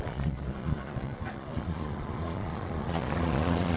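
Rumble of an approaching express train hauled by an electric locomotive, mixed with wind buffeting the microphone. It grows steadily louder, then cuts off abruptly near the end.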